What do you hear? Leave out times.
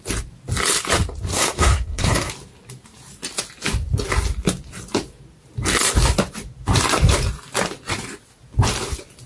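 Thick brown slime being kneaded, folded and stretched by hand, giving sticky pops and clicks in irregular clusters with short gaps between.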